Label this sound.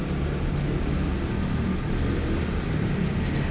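scooter engine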